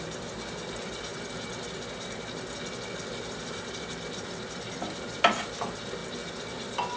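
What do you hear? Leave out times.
Steady sizzle of food cooking in pots on a gas stove, broken by a few clinks and knocks of kitchen utensils and a glass pot lid.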